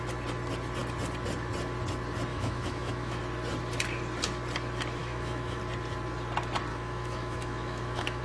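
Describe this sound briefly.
Kitchen knife scraping scales off a Korean rockfish's head on a cutting board: scattered light ticks and scratches over a steady low hum.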